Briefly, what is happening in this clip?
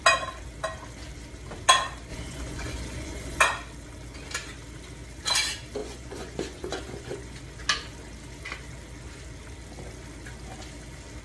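Kitchen utensil sounds over a faint steady hiss.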